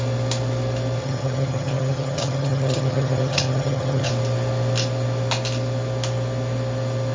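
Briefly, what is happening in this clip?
A steady low electrical hum, with scattered light clicks and taps as a frozen phone and its metal mid-frame are handled and pried in gloved hands.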